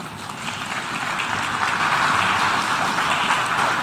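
A large hall audience applauding: many hands clapping, building up over the first two seconds and then holding steady.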